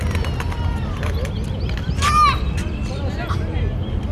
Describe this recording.
Children and families play in a playground on a brisk, partly cloudy Sunday afternoon in winter. On one side, kids line up to slide down a zip line, their parents running after them. On the other side, a typical playground. Recorded from a bench on the path, using a Sennheiser AMBEO VR (ambisonic) and rendered to binaural using KU100 HRTF.